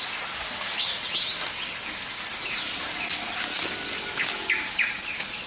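Jungle ambience: a steady high-pitched insect drone, with short bird chirps a few times and a few sharp snaps around the middle.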